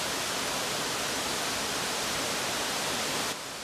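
Steady rushing of a mountain stream cascading over rock ledges, dropping a little in level about three and a half seconds in.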